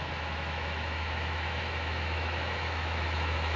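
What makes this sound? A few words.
truck engine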